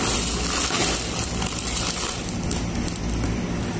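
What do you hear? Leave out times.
Plastic courier mailer bag crinkling and rustling as it is pulled open by hand and a bubble-wrapped package is drawn out, a continuous crackle of many small clicks over a steady low hum.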